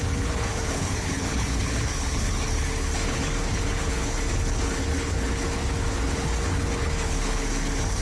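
Align T-REX 500 electric RC helicopter in flight, picked up by its onboard camera: a steady whine from the motor and drive over a heavy low rumble of rotor and wind.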